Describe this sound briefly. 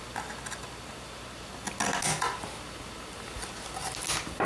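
Scissors snipping the corners off a sheet of ceramic fiber paper: short, sharp cuts in four separate bursts.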